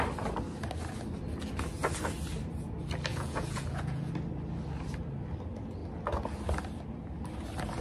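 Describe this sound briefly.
Paper rustling as the pages of a textbook are handled and turned.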